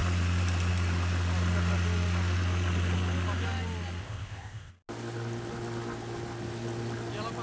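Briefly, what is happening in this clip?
Small boat's motor running at a steady speed on the river, with wind and water noise on the microphone.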